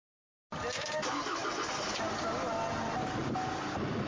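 Silence that breaks off suddenly less than a second in, then car-park sound of a pickup's engine running, with people's voices and a few sharp clicks.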